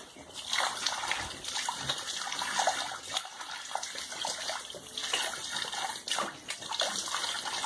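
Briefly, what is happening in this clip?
Water running and splashing, poured out for pigs to drink.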